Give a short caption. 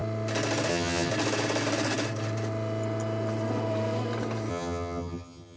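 Takeuchi compact track loader's diesel engine running steadily.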